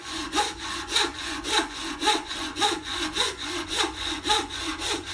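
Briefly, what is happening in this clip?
Wooden frame saw with a thin tensioned blade cutting through a timber block by hand, in a steady rhythm of back-and-forth strokes.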